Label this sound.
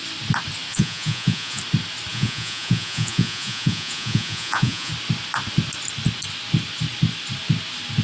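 computer mouse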